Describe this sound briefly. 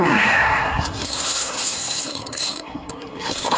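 Spinning reel ratcheting in three spells under the pull of a hooked fish.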